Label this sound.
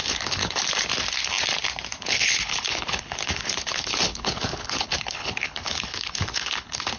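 foil wrapper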